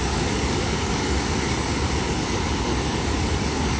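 Steady rush of river water pouring over a waterfall, an even noise that does not change.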